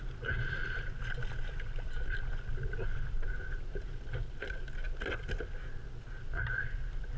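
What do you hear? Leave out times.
Water slapping and splashing against the plastic hull of a sit-on-top fishing kayak as a cod is brought alongside and handled at the surface. Wind rumbles on the microphone, a faint steady high hum runs underneath, and there are occasional short knocks and splashes.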